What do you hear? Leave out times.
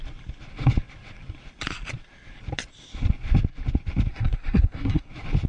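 Irregular knocks and scrapes of footsteps scrambling over rock, with thumps of the camera being jostled.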